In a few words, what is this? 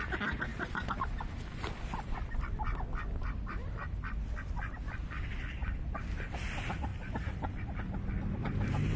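duck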